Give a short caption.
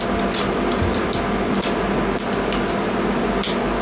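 Pliers pulling and bending nickel connecting strips off 18650 lithium-ion cells: irregular metallic clicks, snaps and clinks, metal on metal.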